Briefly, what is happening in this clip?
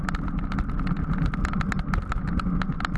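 Steady wind and road noise on a camera riding in a bicycle criterium race, with constant rattling clicks.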